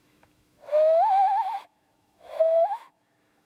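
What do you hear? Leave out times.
Hand whistle blown through cupped hands: four separate notes, each sliding upward in pitch, the first with a warble.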